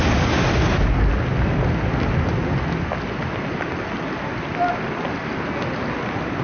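Whitewater rapid roaring loudly, cutting off about a second in. It gives way to the quieter, steady hiss of calmer river water with faint scattered ticks.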